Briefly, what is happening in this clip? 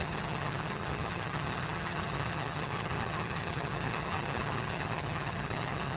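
Sand washing plant running: a vibrating rinse screen with water spraying from its spray bars onto the wet sand, over a constant low machinery hum. The sound is steady throughout.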